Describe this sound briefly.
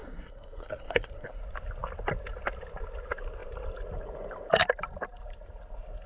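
A microphone plunged underwater.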